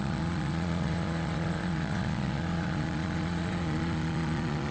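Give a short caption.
A pit bike's small single-cylinder engine held at steady revs during a stationary burnout, with the rear tyre spinning in the dirt.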